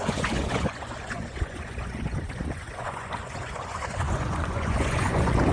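Wind buffeting the microphone and choppy water splashing close by a small motorboat underway, swelling louder near the end.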